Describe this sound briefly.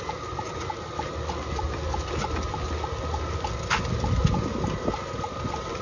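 Burro autonomous farm robot driving, its electric drive giving a steady whine with a faint rapid ticking, over an uneven low rumble of its wheels rolling on the ground and a few sharp clicks.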